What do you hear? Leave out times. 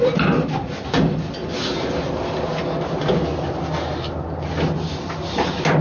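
Metal knocks and clunks as a broken square-drive handle is forced against the seized inside door latch of an old steel truck cab.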